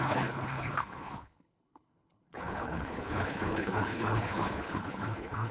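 Hand-held immersion blender running in a cup of coconut cream and banana, stopping for about a second partway through, then running again with a pulsing hum and cutting off sharply at the end.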